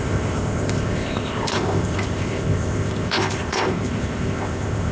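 Cloth and hand working over a car's hood and windshield, giving three brief scuffs, two of them close together past the middle, over a steady low background rumble.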